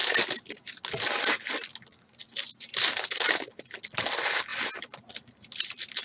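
Foil trading-card pack wrappers crinkling and tearing as the packs are handled and ripped open, in several short bursts.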